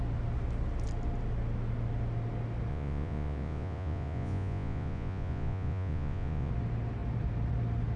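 Odakyu 8000 series electric train standing still, its onboard equipment giving a steady low hum with a faint higher whine that drops in and out. Two light ticks come about a half and four seconds in.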